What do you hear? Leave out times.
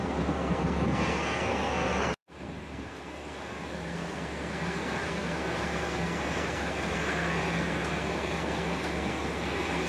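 Offshore rig deck noise: a steady machinery hum under rough noise.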